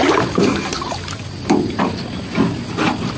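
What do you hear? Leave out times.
Water splashing and sloshing in irregular bursts as a person wades and moves about in a shallow, muddy stream, with a few sharper knocks among them.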